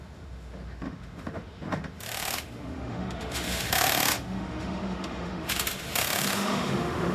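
Impact wrench run in several short bursts, driving the lug nuts onto a monster truck's transport wheel.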